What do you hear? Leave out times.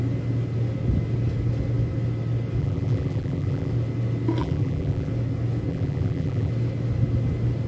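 Steady low machine hum.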